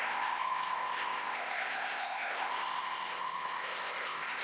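Audience applauding, with a few long high-pitched calls from the crowd held over the clapping.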